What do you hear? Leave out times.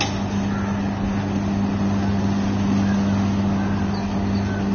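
A 3 HP three-phase electric lawn mower runs steadily as it is pushed through grass.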